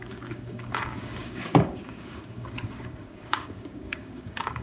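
A basset hound pushing a plastic treat-dispensing ball toy about with her nose on carpet: faint scattered clicks and knocks, with one louder thump just under two seconds in.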